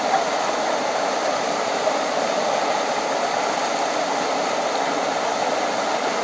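Shallow river rapids rushing steadily over rocks: an even, unbroken sound of water.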